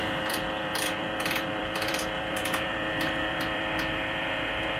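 Creality 3D printer's fans humming steadily while its control knob is turned, giving a scatter of light clicks about every half second as the bed temperature is dialled in.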